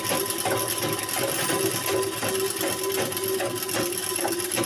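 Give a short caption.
Sewing machine stitching a seam through gathered fabric, its needle clattering rapidly with a steady motor hum.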